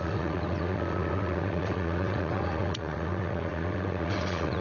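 Diesel locomotive engine idling with a steady low hum. A single sharp click sounds about three seconds in.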